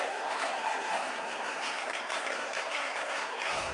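A congregation praying and reading a verse aloud, many voices blended into a faint murmur, with scattered hand claps throughout.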